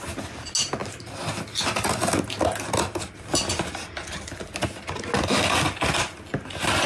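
Scissors slitting packing tape on a cardboard box: a sharp click, then irregular scraping and rustling as the blade drags along the tape and the box is handled.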